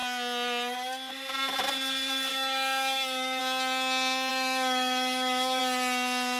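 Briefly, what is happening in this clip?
Cordless oscillating multi-tool cutting through a plastic RV sewer pipe.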